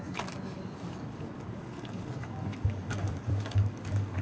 gotha, kjz big palais, beim aquaeduktbau mit kindern - beim aquaeduktbau
kinder bauen aus holzteilen und mit eimern und blechbüchsen ein aquaedukt und probieren es dann aus. stimmen, wasserplätschern, lachen, verkehr, passanten.
Gotha, Germany, 9 August 2012